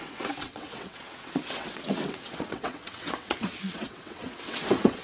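Cardboard shipping box holding a heavy subwoofer being handled and turned over on a wooden tabletop: cardboard rubbing and scraping, flaps shifting, with a few sharper knocks near the end as the box is set down.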